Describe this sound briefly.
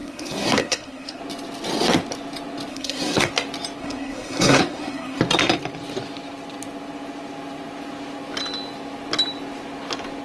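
Restaurant kitchen work: scattered clinks and knocks of dishes and utensils over the steady hum of kitchen equipment.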